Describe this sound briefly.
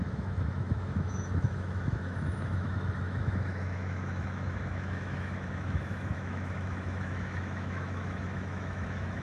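Motorcoach's diesel engine running as the bus drives slowly past and turns. It is a steady low drone with road and tyre noise.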